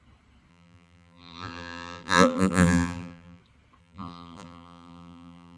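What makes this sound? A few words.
breath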